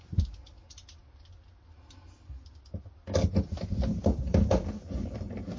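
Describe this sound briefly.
Screws being turned into a refrigerator's plastic evaporator fan housing, snugged down without over-tightening. Three spells of small clicks and scrapes with short pauses between.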